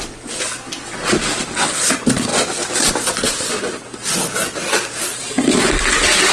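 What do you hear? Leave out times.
Cardboard shipping box being opened and handled: flaps flexing and rustling, with irregular scrapes and knocks as the inner box is worked out.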